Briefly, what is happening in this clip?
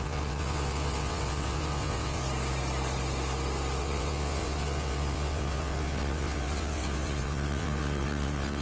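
Branson 3520H tractor's diesel engine running steadily under load while its front loader works gravel, with a rushing hiss of rock spilling from the bucket.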